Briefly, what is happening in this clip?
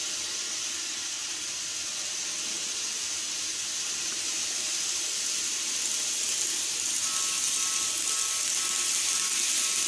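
KATO model trains running on their track.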